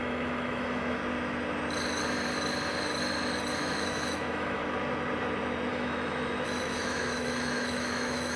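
Hob sharpening machine running, its dish-shaped grinding wheel grinding the tooth faces of a gear hob over a steady motor hum. A high-pitched grinding sound comes in twice, about one and a half seconds in and again about six and a half seconds in.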